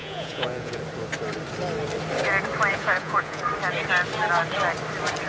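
Indistinct voices talking over a steady low hum of vehicle engines.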